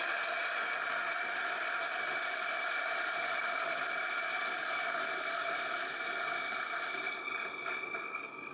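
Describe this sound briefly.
A Turin DF54 flat-burr electric coffee grinder grinding a 10 g dose of coffee beans.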